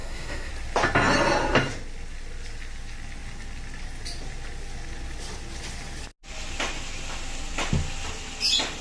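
Kitchen handling sounds: a noisy scrape about a second in over a low steady hum. Later, a run of short knocks and clinks of a spoon and glass blender jar as thick cooked tomato sauce is scooped into the jar.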